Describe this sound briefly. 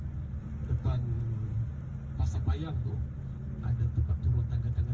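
Bus engine and road rumble heard inside the passenger cabin, a steady deep drone under a man talking over the bus's microphone.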